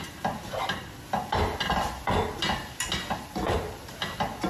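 Spatula stirring and scraping gram flour, roasted in ghee with turmeric, around an iron kadhai, in uneven strokes about twice a second.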